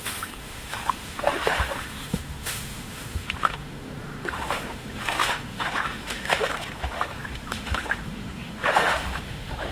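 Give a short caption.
Footsteps swishing through wet grass and sloshing in shallow muddy water, in irregular separate strokes and splashes.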